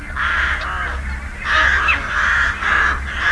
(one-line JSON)
{"title": "Dumfries, UK - covid soundscape ...", "date": "2022-01-30 07:56:00", "description": "covid soundscape ... dummy head with in ear binaural luhd mics to olympus ls 14 ... folly pond ... bird calls from ... rook ... jackdaw ... crow ... wigeon ... whooper ... mute swans ... barnacle ... canada ... pink-footed geese ... teal ... mallard ... wren ... chaffinch ... pheasant ... unattended extended time edited recording ... background noise ...", "latitude": "54.98", "longitude": "-3.48", "altitude": "8", "timezone": "Europe/London"}